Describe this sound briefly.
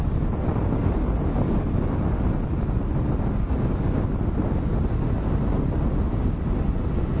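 Steady wind rush buffeting a motorcycle-mounted GoPro's microphone, with a Honda CBR1100XX Super Blackbird's engine running underneath.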